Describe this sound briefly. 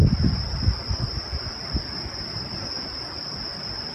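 Crickets chirring steadily in one high, unbroken tone. Irregular low thumps and rumbles run under it.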